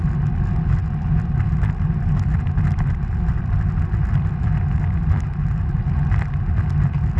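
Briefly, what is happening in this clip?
Steady low rumble of road travel through a road tunnel: wind and road noise on the camera's microphone, unchanging throughout.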